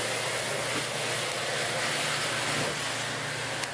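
Coaster commuter train's F40PH-2C diesel locomotive shoving the train out of the station. A steady engine drone mixes with wheel and rail noise as it rolls by close.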